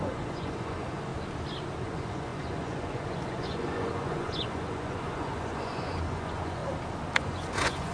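Outdoor ambience: a steady hiss with a few short, high chirps scattered through it, and a sharp click about seven seconds in. No shots or explosions are heard.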